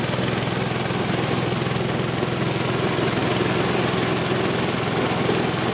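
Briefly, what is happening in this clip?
Engine-driven corn sheller running steadily while shelling ears of corn: a loud, constant engine drone with a low hum, unchanging throughout.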